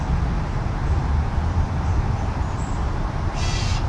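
Steady low outdoor rumble, with one short raspy bird call of about half a second near the end and a few faint, high, brief chirps.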